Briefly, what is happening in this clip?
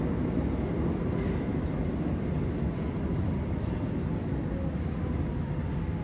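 Lisbon Metro train heard from inside the carriage, running through a tunnel and slowing into a station. A dense low rumble of wheels and running gear eases off gradually, with faint whining tones gliding in pitch.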